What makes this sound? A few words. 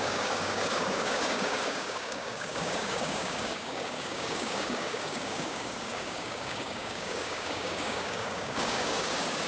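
sea waves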